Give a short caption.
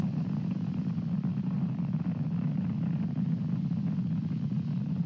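Falcon 9 first stage's nine Merlin engines during ascent, heard as a steady, deep rumble.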